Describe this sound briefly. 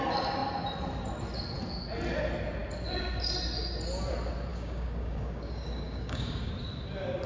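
A basketball being dribbled on a hardwood gym court during a game, with indistinct shouts and chatter from players and spectators echoing around the large gymnasium.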